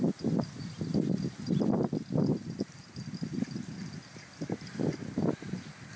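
A warthog and small Yorkshire terriers at play, making a run of short, low grunting sounds and scuffles several times a second that thin out near the end.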